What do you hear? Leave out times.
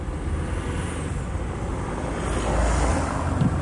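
Car engine and tyre noise while driving slowly.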